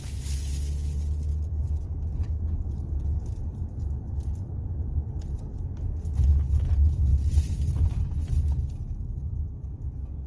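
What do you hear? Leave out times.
Road noise inside a moving car's cabin: a steady low rumble of engine and tyres, with a few brief swells of hiss.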